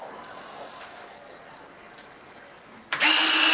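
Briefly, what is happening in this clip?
Small electric motors of an RC jet's retractable landing gear cycling.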